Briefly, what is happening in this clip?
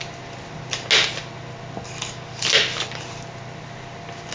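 A knife cutting butter into small cubes, each cut ending in a sharp tap on the surface underneath.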